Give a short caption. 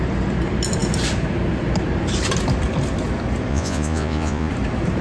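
A steady low kitchen hum with a few light clicks and taps.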